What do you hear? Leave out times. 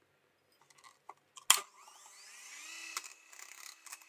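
Electric hand mixer clicked on, its motor whine rising as it spins up.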